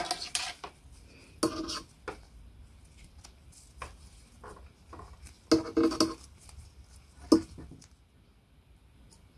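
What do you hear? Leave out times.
Motor-driven cloth buffing wheel spinning steadily, polishing a brass lamp burner held against it.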